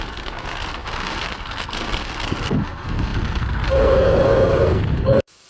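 Road bike rolling over cobblestone paving, with a loud, rough rattle and wind noise on the camera's microphone. A steady tone is held for about a second near the end before the sound cuts off suddenly.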